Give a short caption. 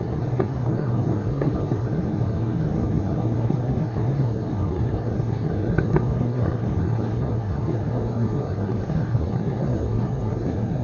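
Steady low rumble of a car driving on the road, heard from inside the cabin: tyre and engine noise.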